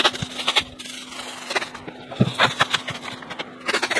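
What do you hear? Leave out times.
A power tool's motor running in short bursts that start and stop abruptly.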